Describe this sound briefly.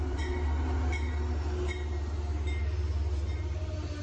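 An Amtrak locomotive-hauled train with stainless-steel coaches passing close by at speed. It makes a heavy, steady rumble.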